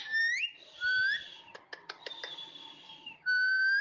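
Rose-ringed parakeet whistling: a falling-then-rising sweep, short rising notes and held high notes, with a few sharp clicks in the middle.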